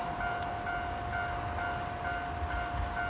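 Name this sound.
crossing bell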